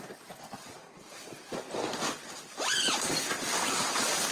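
Spinning reel being cranked as a fish is reeled up through a hole in the ice. A rasping, whirring noise that gets louder about three seconds in.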